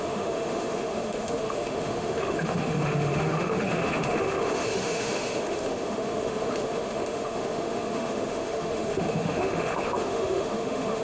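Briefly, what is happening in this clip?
Scuba diver's regulator breathing underwater, heard through a camera housing.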